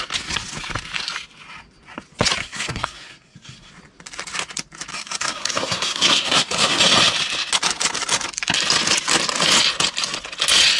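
A small cardboard box being opened, with scattered scrapes and clicks. From about three and a half seconds in, clear plastic bags of building bricks crinkle steadily as they are handled.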